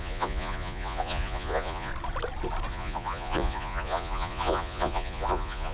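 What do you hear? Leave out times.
Small waves lapping and slapping against a canoe's hull in irregular little splashes, over a low rumble of wind on the microphone.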